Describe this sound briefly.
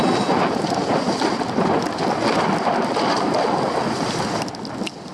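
Edges sliding down a snowy piste.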